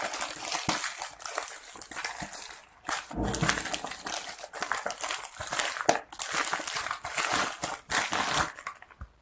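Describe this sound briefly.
Plastic courier mailer bag crinkling and rustling in irregular bursts as hands work it open and slide a cardboard box out of it.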